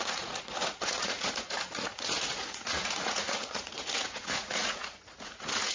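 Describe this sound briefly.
Clear plastic food bags filled with nuts and cookies crinkling and rustling as they are handled and packed into a drawer, with two short pauses.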